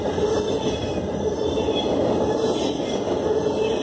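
Intermodal freight train's container well cars and trailer flatcars rolling past close up: steady, loud noise of steel wheels on rail, with a steady drone running under it.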